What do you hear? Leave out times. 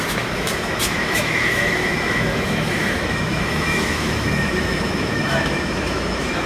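City street traffic.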